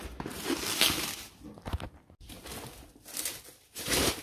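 Bubble wrap around a boxed bathroom scale crinkling and rustling as it is handled and pulled from its packaging, in irregular bursts, loudest about a second in and near the end.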